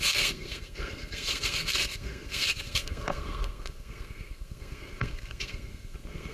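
A skier's own breathing and movement close to the microphone: short breaths and rustles at irregular intervals, with two sharp knocks of gear, one about halfway through and one later.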